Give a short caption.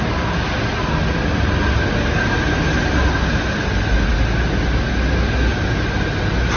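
Chiba Urban Monorail suspended car running on its rubber tyres inside the overhead track beam as it comes in overhead.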